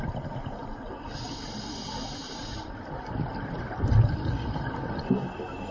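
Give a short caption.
Scuba regulator breathing heard underwater.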